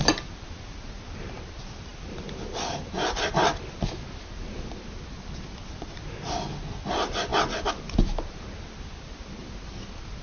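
Pencil drawing lines on paper along the edge of a plastic 30-60 set square, in four bursts of several quick strokes about every three and a half seconds, with one dull knock about seven and a half seconds in.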